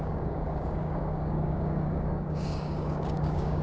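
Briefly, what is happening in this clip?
Steady rumble of road traffic on a nearby bridge, with a constant low hum.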